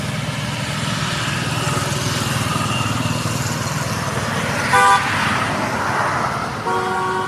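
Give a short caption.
Road traffic going by.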